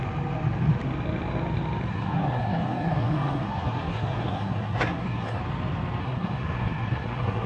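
Volvo EW130 wheeled excavator's diesel engine running steadily as the boom swings and the bucket digs into canal mud, with one sharp knock a little past halfway.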